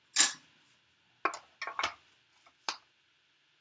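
Plastic cutting plates clicking and knocking as they are handled and fed through a small hand-crank die-cutting machine. The loudest knock comes about half a second in, followed by four lighter clicks over the next couple of seconds.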